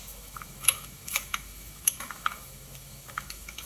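A handful of faint, sharp metallic clicks and taps, spread unevenly over a few seconds, as spark plugs and a plug wrench are handled and set into an engine's cylinder head.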